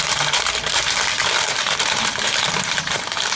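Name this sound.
plastic packet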